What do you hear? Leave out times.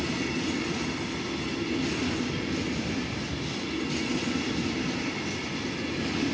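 Freight train of tank wagons rolling steadily past, its wheels giving a continuous rumble on the rails.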